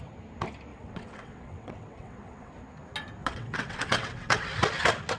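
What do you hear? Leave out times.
Toy remote-control stunt car clattering down concrete steps in a quick run of hard knocks.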